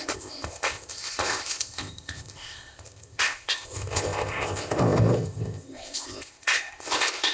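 Skateboard clattering on concrete: several sharp clacks as the deck and wheels strike the ground, with one of the sharpest late on.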